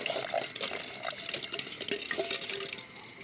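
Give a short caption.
Ice-cold milk being poured into a mixer jar.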